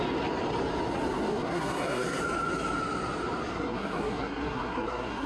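New York City subway train rolling along the platform, a steady noise of wheels and running gear with a thin, steady wheel squeal that comes in about two seconds in.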